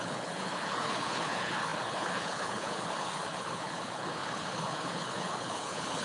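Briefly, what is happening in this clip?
Heavy storm surf breaking and washing over a rock ledge in gale-force wind: a continuous rush of water and wind.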